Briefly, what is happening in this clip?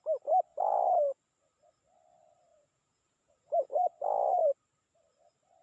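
Spotted dove (tekukur) cooing, used as a lure call for wild doves.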